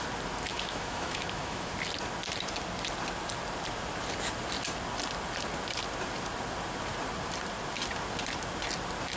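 A metal spoon and knife scraping and cutting soft baked pumpkin flesh in a foil-lined pan: scattered faint clicks and light scrapes at irregular intervals.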